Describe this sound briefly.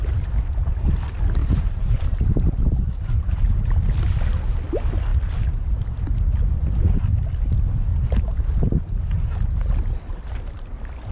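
Wind buffeting a camera microphone during sea kayaking on choppy water, a steady low rumble with frequent short splashes from paddle strokes and waves slapping the kayak's hull.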